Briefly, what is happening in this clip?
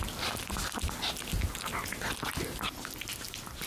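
A Maltese dog gnawing a chew stick held between its paws.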